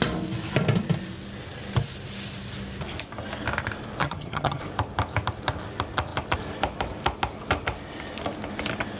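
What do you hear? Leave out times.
Kitchen utensils and dishes clattering and tapping in many quick, irregular knocks.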